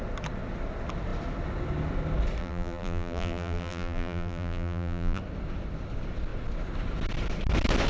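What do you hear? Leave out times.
Mercedes-Benz O 405 N city bus running, a heavy low engine rumble.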